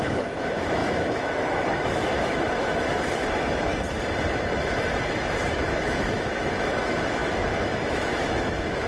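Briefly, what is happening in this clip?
Passenger train running, heard from a carriage window: a steady rumble with the wheels clicking over rail joints and switches.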